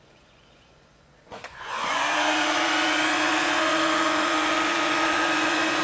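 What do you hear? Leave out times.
Electric heat gun blowing hot air onto the molten pine-rosin pitch in a strainer.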